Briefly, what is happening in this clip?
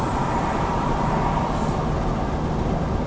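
Steady engine and road noise of a car cruising at highway speed, heard from inside the vehicle, with a low engine hum under the tyre noise.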